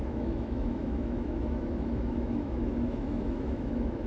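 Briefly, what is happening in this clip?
Steady low background hum, with a handful of faint clicks from a small screwdriver turning the metal cover screws of a 2.5-inch laptop-size hard drive.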